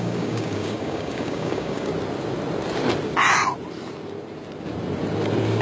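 A steady low motor hum that eases off for about a second and a half after four seconds in, then comes back. About three and a half seconds in there is a short vocal sound from a person.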